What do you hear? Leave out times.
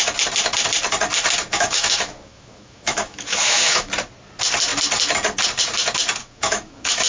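1949 Moskva Model 2 portable manual typewriter being typed on steadily.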